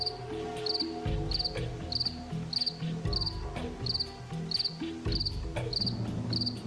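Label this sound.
cricket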